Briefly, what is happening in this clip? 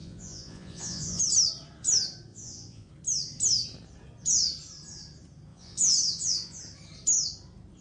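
Female white-eye (pleci) calling noisily.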